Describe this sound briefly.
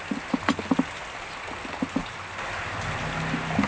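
Cardboard parcel wrapped in plastic being handled and pulled open by hand: scattered short taps, scrapes and crinkles over a steady hiss.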